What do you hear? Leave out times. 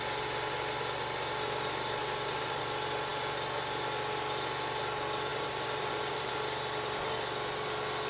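The small engine on a 115 Platypus mobile home mover running at a steady, unchanging speed.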